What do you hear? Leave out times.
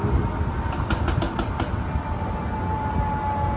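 Steady rumble of car traffic on a bridge roadway below the walkway.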